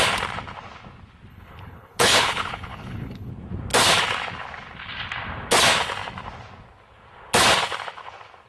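Scoped rifle fired five times at a steady pace, about one shot every two seconds, each sharp report followed by a fading echo.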